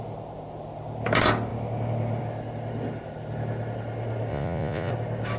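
Two sharp clacks from a wall-mounted electrical box as it is worked by hand, one about a second in and another near the end, over a steady low hum.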